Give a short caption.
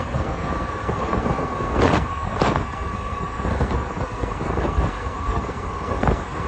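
Talaria electric dirt bike's motor whining under way, with wind on the microphone and tyre rumble. The whine holds a steady pitch.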